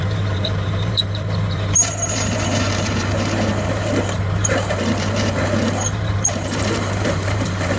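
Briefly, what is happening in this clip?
Metal lathe running while a 14.5 mm twist drill bores into a spinning aluminium bar: a steady motor hum under a high squeal from the drill that comes and goes, with scattered sharp clicks.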